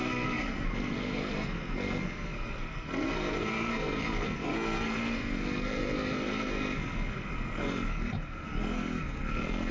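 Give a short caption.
Honda CRF250R dirt bike's single-cylinder four-stroke engine revving up and down as it is ridden hard.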